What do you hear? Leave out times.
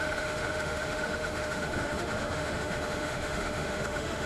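A motorized bicycle's 80cc two-stroke engine runs steadily at cruising speed, with wind rushing over the microphone.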